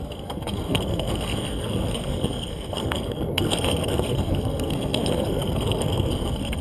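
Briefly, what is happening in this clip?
Mountain bike rolling down a rocky dirt trail: tyres crunching over dirt and rock, the bike rattling over bumps, with wind on the microphone.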